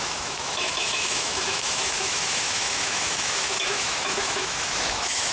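Beef spider steaks searing on the hot grate of a Big Green Egg MiniMax kamado grill: a faint steady sizzle, with a few light clicks and one sharper click near the end.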